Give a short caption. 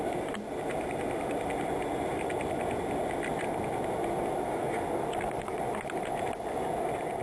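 Passenger train pulling away: a steady rumble of the coaches running on the track, with a few sharp clicks and knocks.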